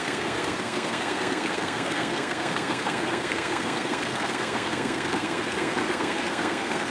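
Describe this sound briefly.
Flowing water rushing steadily, as from a stream, with an occasional faint tick.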